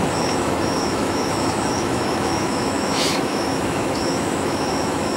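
Crickets chirping steadily in short high chirps, about two a second, over a faint hiss. A brief soft rustle comes about three seconds in.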